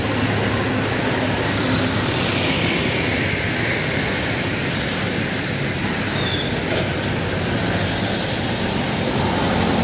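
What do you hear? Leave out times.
Road traffic: motor vehicles driving past with engine and tyre noise, several passing one after another.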